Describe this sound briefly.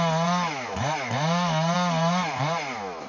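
Stihl two-stroke chainsaw ripping a suren log lengthwise into beams. It idles.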